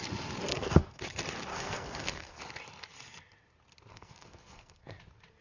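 Bedding rustling as a duvet is handled close to the phone's microphone, with a sharp knock about a second in; the rustling dies away after about three seconds, leaving a few faint clicks.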